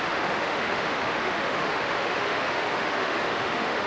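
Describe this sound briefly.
Steady, even rush of the Ryusei and Ginga waterfalls, water falling down cliff faces and cascading over rocks.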